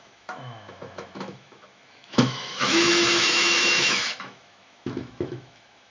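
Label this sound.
cordless drill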